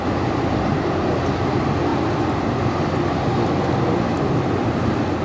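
Steady low rumble of a passing bulk carrier's diesel engine and propeller, with the churning of its stern wash over it.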